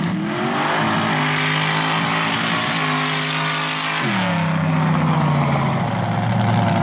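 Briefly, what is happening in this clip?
Mega mud truck's engine revving, its pitch climbing and falling again and again as it pulls across the dirt.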